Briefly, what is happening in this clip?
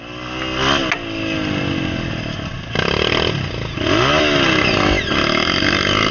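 Honda CRF230F dirt bike's single-cylinder four-stroke engine revving up and down as the throttle is worked on and off, with several sharp knocks and clatter from the bike over bumps.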